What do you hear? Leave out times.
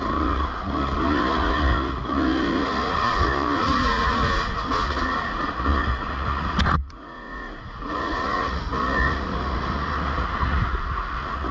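Off-road race vehicle engine revving up and down over and over as the throttle is opened and closed.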